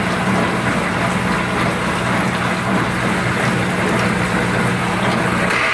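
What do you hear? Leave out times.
Small countertop dishwasher running a wash: its submersible magnetic-impeller pump hums steadily under the swish of water spraying inside the tub.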